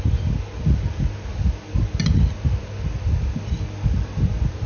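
Close-up eating sounds: chewing and fork-on-plate handling with irregular soft low thuds, and one sharp clink about two seconds in, over a steady fan hum.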